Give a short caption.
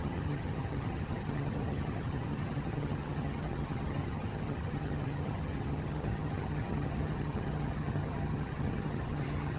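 Steady low rumble of RGE-20 diesel-electric locomotives at idle and drifting in slowly.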